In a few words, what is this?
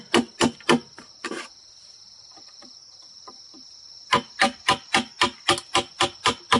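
bamboo knocking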